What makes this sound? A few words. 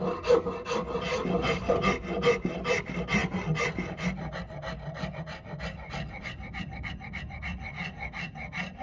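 file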